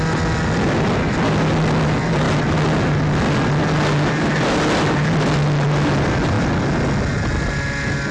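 Loud rushing of air over the microphone of a keychain spy camera riding on a radio-controlled glider in flight, with a steady low hum through most of it.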